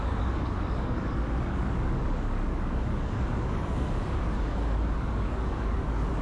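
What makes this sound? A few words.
traffic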